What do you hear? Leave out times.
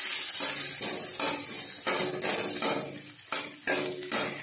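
Spatula scraping and stirring onions and spice masala sizzling in oil in a nonstick kadai.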